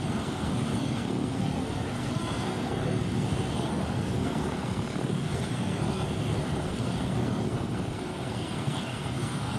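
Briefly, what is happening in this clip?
Indian Air Force Mi-17 helicopter running on the ground, its twin turboshaft engines and rotor making a loud, steady noise.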